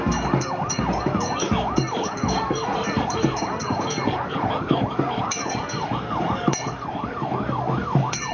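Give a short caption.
Vehicle siren on a fast yelp.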